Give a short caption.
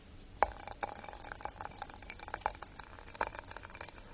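Just-boiled water pouring from a kettle into a porcelain teapot.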